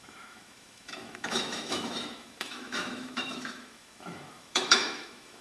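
Metal wire grill rack clattering and clinking in bursts as food is laid on it over a log fire, with a louder clatter about four and a half seconds in.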